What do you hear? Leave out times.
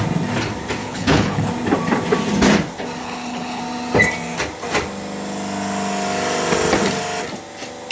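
Hydraulic concrete block-making machine running through its pressing cycle.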